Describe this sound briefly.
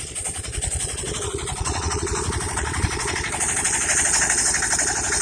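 Mini tractor engine running steadily under load while ploughing, with a fast even firing beat.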